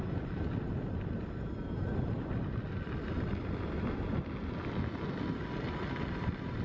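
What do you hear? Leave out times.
Wind buffeting the microphone and tyres rumbling on a dirt and gravel track as a 1000-watt, 48-volt electric bicycle with no suspension rides along at speed, with a faint steady whine over the noise.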